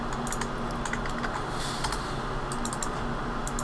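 Light, irregular taps of computer keys, a few a second, over a faint steady low hum.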